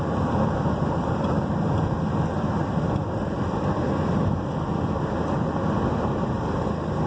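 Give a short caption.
Steady rumble of a car driving over cracked, patched asphalt, heard from inside the cabin: tyre and road noise with small rises and dips as the surface changes.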